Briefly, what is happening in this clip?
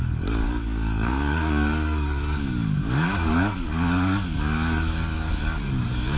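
Yamaha YZ250F motocross bike's four-stroke single-cylinder engine, heard close from onboard, revving hard and dropping back again and again as the rider works the throttle and gears.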